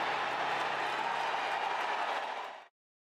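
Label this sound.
crowd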